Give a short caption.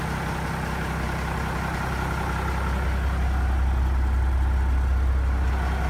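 A heavy military truck's diesel engine running steadily at idle.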